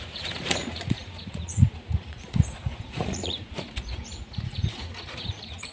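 Wind buffeting the microphone in irregular low thumps, with short high bird chirps now and then in the background.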